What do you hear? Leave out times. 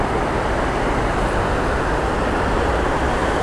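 Steady outdoor noise of wind on the microphone mixed with distant road traffic.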